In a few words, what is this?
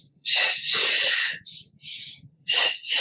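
breathing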